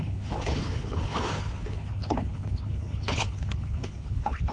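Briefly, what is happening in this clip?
Granular fertilizer poured from a paper sack into a plastic drum of water.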